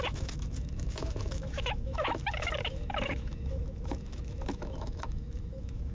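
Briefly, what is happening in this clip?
Hands handling the parts of a homemade lightbox: plastic and paper sheets rustling in short spells, with scattered small clicks and taps as pieces are lifted and set down.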